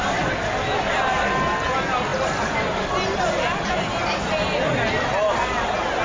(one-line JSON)
{"title": "FINAL DA FEIRA LIVRE de Cruz das Almas, BA, Brasil - Final da Feira Livre de Cruz Das Almas- Frente ao Supermercado Central", "date": "2014-03-08 08:44:00", "description": "Captação feita com base da disciplina de Som da Docente Marina Mapurunga, professora da Universidade Federal do Recôncavo da Bahia, Campus Centro de Artes Humanidades e Letras. Curso Cinema & Audiovisual. CAPTAÇÃO FOI FEITA COM UM PCM DR 50, NO FIM DA FEIRA LIVRE MUNICIPAL EM CRUZ DAS ALMAS-BAHIA", "latitude": "-12.68", "longitude": "-39.10", "timezone": "America/Bahia"}